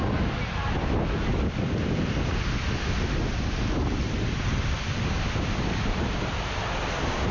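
Waterfall close to the microphone: a loud, steady rush of falling water, with wind noise buffeting the microphone.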